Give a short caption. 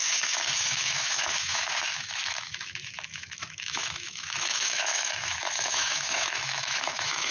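Dry sand-and-cement powder and a compacted sand-cement ball crumbled, rubbed and sprinkled by hand.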